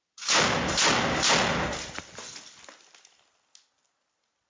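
A mounted machine gun fires a short burst inside a room: about three heavy reports half a second apart, ringing on in the room's echo for a couple of seconds before dying away, followed by one sharp click.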